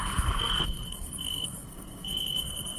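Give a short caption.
Crickets chirping.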